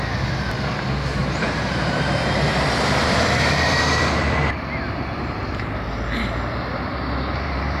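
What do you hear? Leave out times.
Scania diesel coaches running past in road traffic: a steady low engine drone under tyre and traffic noise.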